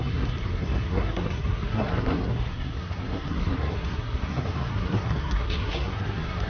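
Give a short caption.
Wind buffeting a motorcycle-mounted camera's microphone over the steady noise of city traffic, with vehicle horns tooting several times.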